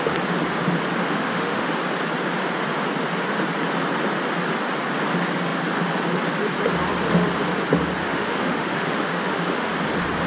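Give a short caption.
Flash-flood water rushing across a road crossing, a steady roar of running water.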